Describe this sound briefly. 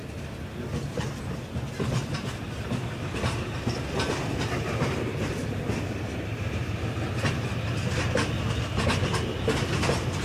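Loaded wagons of a heavy chrome freight train rolling past close by.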